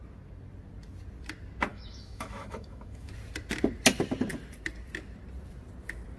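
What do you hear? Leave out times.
Metal parts and hand tools clinking and knocking as they are handled.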